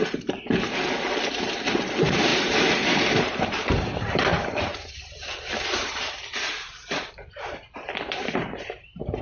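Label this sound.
paper rustling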